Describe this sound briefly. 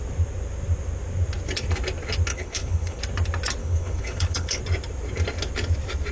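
A ratchet wrench clicking in short, irregular runs as a bolt is turned at the lift-pump mount of a Cummins 6BT diesel engine block.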